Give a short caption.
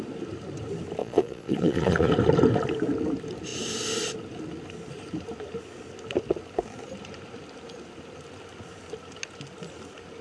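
Scuba diver breathing through a regulator underwater.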